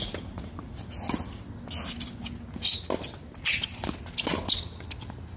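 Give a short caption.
Tennis rally on a hard court.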